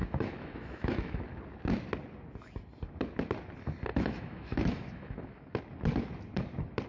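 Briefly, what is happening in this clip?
Fireworks display.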